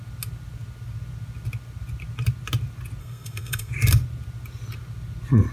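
Lock pick and tension wrench working the pins of a lock cylinder under heavy tension: scattered small metal clicks, with one louder click about three and a half seconds in. A short sound falling in pitch comes near the end.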